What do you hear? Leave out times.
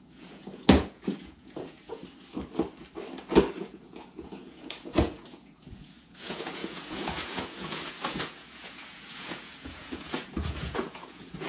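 Long cardboard box being opened by hand: a run of knocks, clicks and taps as the tape is cut and the flaps are worked open.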